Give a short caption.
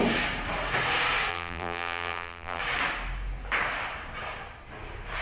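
Rustling and rubbing noises in uneven swells.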